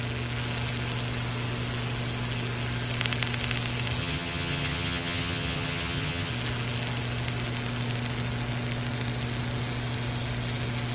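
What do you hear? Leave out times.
Handheld laser cleaner stripping the zinc coating from a steel channel: a steady high hiss over a steady low hum.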